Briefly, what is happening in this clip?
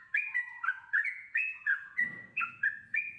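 A caged yellow-vented bulbul and a zebra dove calling.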